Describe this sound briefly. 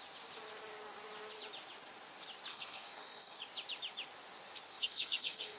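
Steady chorus of crickets and other singing insects, a continuous high-pitched trilling in two overlapping pitches.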